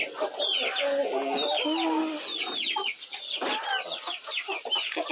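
A flock of chickens clucking, with many short high peeping calls, several a second, over lower clucks.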